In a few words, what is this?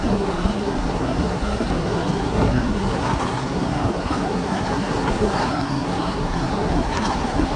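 tractor engine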